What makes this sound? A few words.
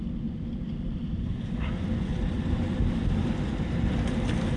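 wind and waves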